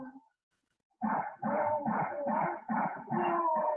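A dog barking in a quick, regular run of about seven barks, starting just over a second in.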